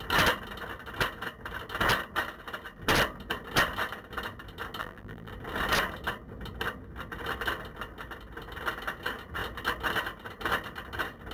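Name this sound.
rattling camera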